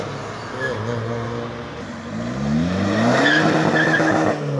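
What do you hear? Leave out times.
Modified cars accelerating away one after another, engines revving hard and climbing in pitch through the gears, several at once at times, with tyre squeal now and then.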